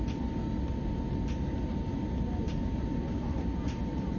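Steady low rumble of an airliner's engines and rushing air heard inside the cabin in flight, with a constant thin whine above it.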